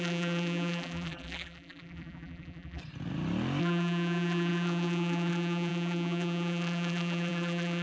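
A 2018 Polaris Sportsman 850 ATV's twin-cylinder engine is revved hard with its wheels spinning in deep mud and throwing spray. The machine is bogged and going nowhere. The revs fall to idle about one and a half seconds in, then rise again and hold high until they drop off near the end.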